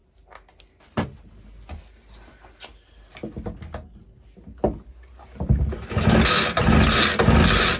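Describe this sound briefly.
Weed Eater hedge cutter's small two-stroke engine being pull-started. A few handling knocks come first.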